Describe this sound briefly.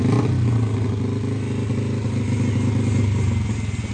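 Modified Honda XRM125 four-stroke single-cylinder engine, bored to 56 mm with a grind cam, stroker crank and 32 mm carburetor, idling steadily.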